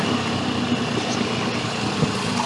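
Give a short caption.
Small motorbike engine running steadily while riding at low speed, heard from the bike's onboard camera.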